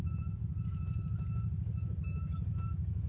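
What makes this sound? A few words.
UTV engine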